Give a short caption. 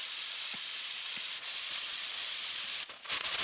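Ground firework fountains spraying sparks with a steady loud hiss.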